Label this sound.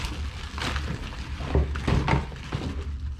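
packaging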